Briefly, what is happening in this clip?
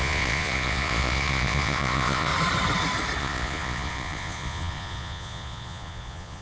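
Tram passing on its track.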